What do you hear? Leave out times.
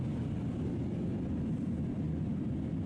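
Cabin noise of an Airbus A320-232 in flight, heard from a window seat: a steady low rumble of its IAE V2500 engines and the air rushing past the fuselage.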